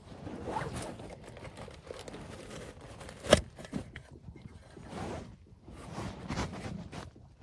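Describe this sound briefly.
Rustling and handling of gear with a couple of sharp clicks.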